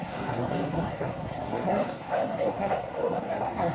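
A train running on its rails, heard from inside the carriage: a steady running noise with a faint steady whine and a few brief louder knocks.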